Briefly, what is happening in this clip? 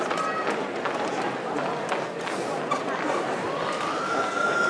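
Several people's voices talking and calling out over one another.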